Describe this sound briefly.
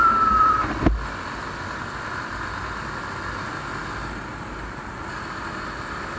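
Bajaj Pulsar motorcycle engine accelerating, with wind rush on the microphone.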